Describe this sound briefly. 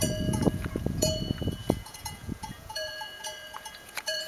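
Cowbells on grazing cattle clanking on and off, several bells ringing together and struck again and again.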